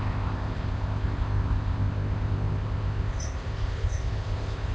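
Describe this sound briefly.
City street traffic: car and truck engines running and passing close by, making a steady low rumble.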